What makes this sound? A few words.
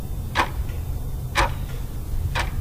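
clock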